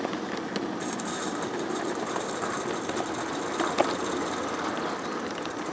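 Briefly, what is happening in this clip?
Roundhouse Elsa live-steam garden railway locomotive running, steady and busy.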